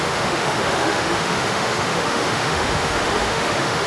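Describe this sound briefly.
Steady rushing of a shallow river.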